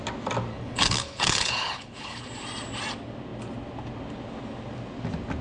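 Hand tools and metal parts clinking and scraping during work on a Duramax diesel's turbo pipes and clamps. Two louder scraping bursts come about a second and a half to two seconds in, the second with a short squeal, followed by light clicks over a low steady hum.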